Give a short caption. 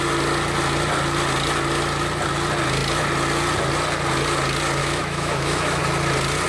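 Lumag walk-behind stump grinder running steadily, its small petrol engine driving the cutting wheel as it grinds a tree stump into wood chips.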